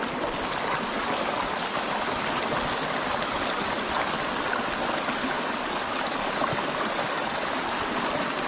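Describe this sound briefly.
Forest stream rushing and babbling over rocks.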